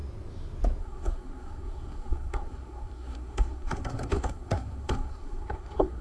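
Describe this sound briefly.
Keys on a computer keyboard pressed one at a time.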